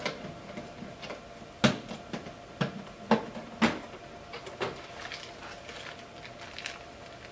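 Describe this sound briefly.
Handling of a plastic fiber-optic enclosure: a series of sharp clicks and knocks.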